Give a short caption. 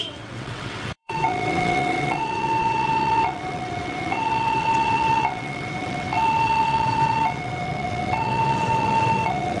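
Railway level-crossing warning alarm sounding from the pole-mounted loudspeaker as the barriers come down.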